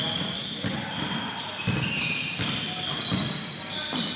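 Basketball bouncing on a hardwood court, a few separate thuds, over a busy gym background of voices and many short high-pitched squeaks.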